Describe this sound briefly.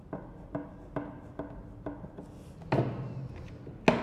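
Pencil and plastic drafting ruler handled on drawing paper.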